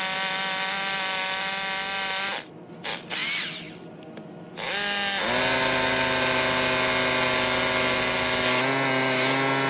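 Corded Bosch SDS hammer drill boring anchor holes into concrete through a bollard's steel base plate for new wedge bolts. It runs steadily, stops about two and a half seconds in, gives a short burst that winds down, then runs steadily again from about five seconds in.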